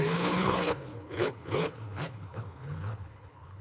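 Monster truck engine revving hard: a high steady note for about the first second, then quick throttle blips with the pitch rising and falling, and a steady high note again near the end.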